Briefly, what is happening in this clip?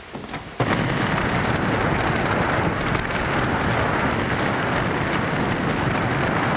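Big warehouse fire burning.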